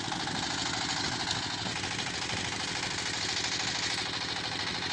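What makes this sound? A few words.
diesel winch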